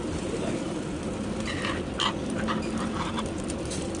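Steady restaurant background hum and hiss, with a short run of light clicks and taps of tableware from about two seconds in.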